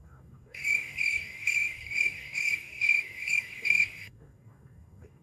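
Cricket chirping: about eight evenly spaced chirps, a little over two a second, starting about half a second in and stopping abruptly some three and a half seconds later, over a faint low rumble.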